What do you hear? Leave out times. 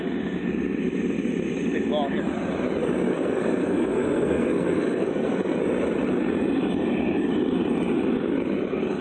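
Devil Forge propane forge burner running with a loud, steady roar like a jet engine.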